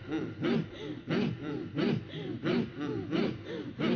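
Zikir (dhikr) chanting: voices repeating a forceful, breathy chant in a steady pulse, about three strong beats every two seconds.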